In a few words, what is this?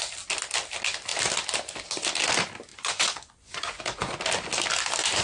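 packaging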